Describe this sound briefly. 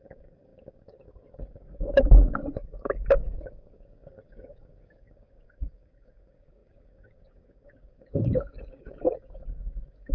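Muffled underwater sound under a steady low drone, with gurgles and knocks and bumps from a swimmer moving in the water.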